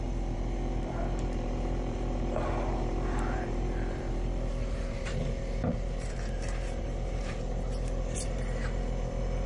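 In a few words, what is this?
machine hum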